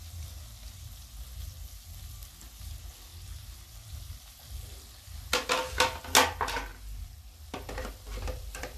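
Vegetables sizzling softly as they fry in a metal pan over a charcoal stove, with a run of sharp scrapes and knocks about five and a half seconds in and a weaker run about seven and a half seconds in, typical of a wooden spatula stirring against the pan.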